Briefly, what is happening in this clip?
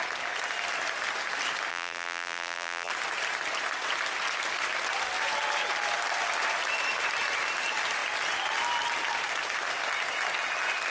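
Large theatre audience applauding.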